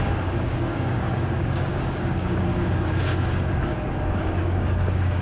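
Steady low mechanical hum, with a few faint ticks.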